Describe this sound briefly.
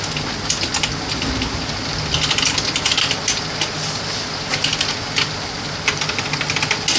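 Computer keyboard being typed on in short bursts of rapid keystrokes with pauses between, over a steady low background noise.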